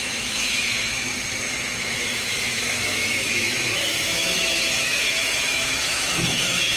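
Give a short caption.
A steady hiss runs throughout, with indistinct voices faintly beneath it.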